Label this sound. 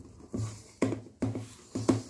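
hand mixing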